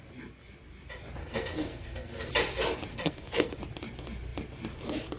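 Boston terrier puppies scuffling and jostling on a shaggy rug: an irregular run of small clicks and rustles, busiest in the middle, over a low steady hum.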